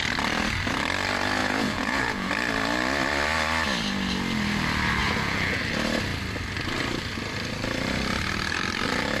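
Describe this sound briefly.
Race ATV's engine revving up and down again and again as the quad is ridden hard over a rough dirt track, heard close from an onboard camera, with frequent knocks and clatter from the bumps.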